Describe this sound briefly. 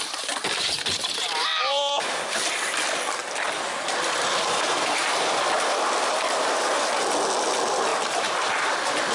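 Skateboard wheels rolling over a concrete sidewalk.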